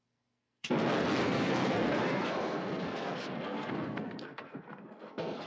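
An explosion going off suddenly after about a second and a half of quiet, then a long noisy tail that slowly dies away, with scattered clatters of falling debris near the end.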